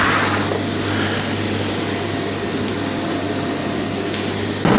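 Steady low kitchen background noise with a faint hum, then a sudden sharp clatter of something being set down or knocked on the worktop about four and a half seconds in.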